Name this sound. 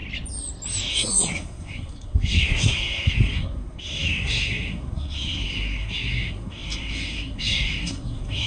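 starling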